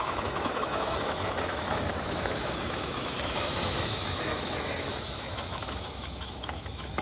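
Live steam 7/8th-scale De Winton model locomotive, fitted with a Summerlands Chuffer, chuffing in a quick even beat as it passes close by, then fading. Near the end the log wagons roll past with light clicking from their wheels on the track.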